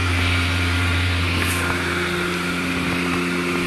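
Airblown inflatable's built-in blower fan running with a steady low hum.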